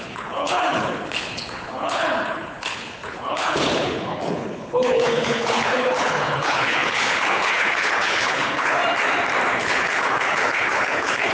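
Table tennis balls clicking off paddles and the table, with voices in the background. About four and a half seconds in, a louder steady wash of background noise comes up and stays.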